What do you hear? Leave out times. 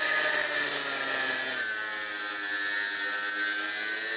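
Angle grinder with a cutting disc cutting through the sheet-metal tin of an old car fuel tank.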